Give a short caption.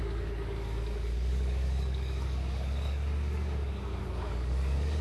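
Tank's diesel engine running loud as it drives past, its low note rising and falling as it speeds up and slows down.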